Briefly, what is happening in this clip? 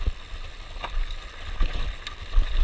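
Mountain bike rolling fast down a dirt and rocky singletrack: steady tyre and drivetrain rattle with wind rumble on the microphone, broken by frequent sharp knocks as the bike hits rocks and bumps.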